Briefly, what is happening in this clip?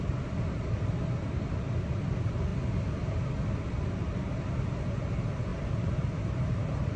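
Steady cabin noise inside a car: the engine running and the air-conditioning fan blowing, an even low hum with hiss that does not change.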